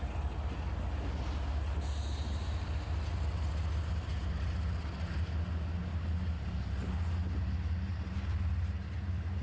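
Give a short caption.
Double-stack intermodal freight train's well cars rolling past with a steady low rumble.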